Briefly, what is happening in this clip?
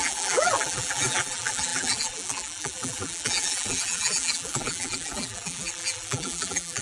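Oil sizzling in a kadhai (Indian wok) as food fries, with a spoon stirring and scraping against the pan in sharp clicks.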